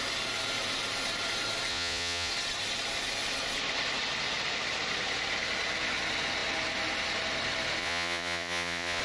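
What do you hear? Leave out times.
Vertical band sawmill running steadily, its blade cutting through teak wood.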